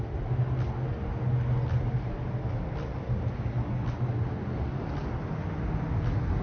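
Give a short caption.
Steady engine hum over a constant outdoor rumble.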